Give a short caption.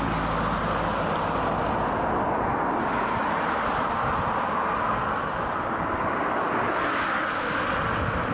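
Freightliner Class 66 diesel locomotive, its EMD two-stroke V12 engine running with a steady low drone as it hauls a train of box wagons slowly over pointwork, with a continuous rumble of wheels on rail.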